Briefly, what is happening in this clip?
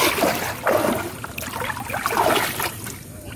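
Shallow floodwater splashing as a person wades through it.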